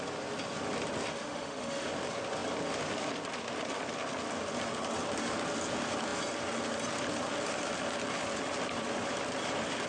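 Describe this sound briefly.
Belt-driven pecan shelling machine running: a continuous dense clatter of nuts and shells rattling through it over a steady hum.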